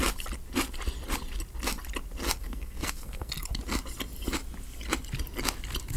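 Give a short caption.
Close-miked chewing of crispy fried chicken wings and tater tots, a steady run of small crunches and mouth clicks.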